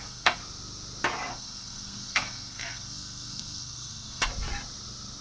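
Metal spatula scraping and knocking on the steel top of a Blackstone griddle while tossing chicken wings in sauce: five or six short, sharp scrapes spaced irregularly, the loudest with a dull thump about four and a half seconds in. A steady high cicada drone runs underneath.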